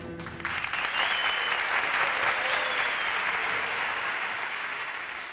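The band's last chord dies away, and about half a second in an audience breaks into applause, which slowly fades.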